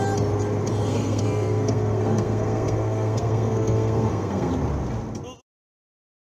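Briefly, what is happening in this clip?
Car driving at speed, heard from inside the cabin: a steady engine drone with low hum tones over tyre and road noise.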